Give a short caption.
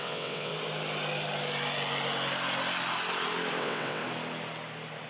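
A passing engine-driven vehicle.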